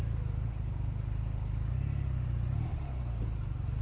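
Honda Rebel motorcycle engine running at low speed, its low note steady, with a brief rise in revs about two seconds in that drops back just before three seconds.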